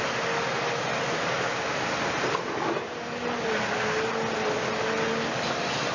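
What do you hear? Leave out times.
Cat 340F UHD long-reach demolition excavator working, its Cat C9.3 diesel engine and hydraulics running under load with a wavering whine, while its demolition attachment breaks and tears concrete from the upper floors and rubble falls.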